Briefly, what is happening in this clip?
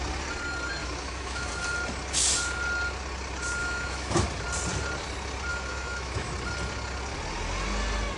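Diesel garbage truck running and backing up.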